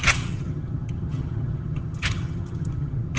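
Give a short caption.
Plastic puzzle cube being turned quickly by hand, its layers clicking in short irregular runs of sharp clacks as a solving algorithm is carried out.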